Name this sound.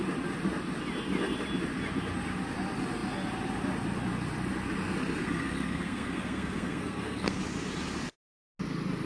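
background noise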